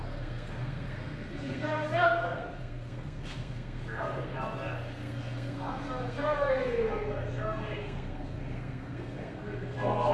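Indistinct men's voices talking in short spells over a steady low hum, with footsteps on a concrete floor.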